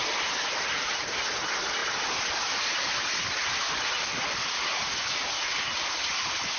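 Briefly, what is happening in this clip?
Kicksled runners scraping and hissing steadily over packed snow as dogs pull the sled along.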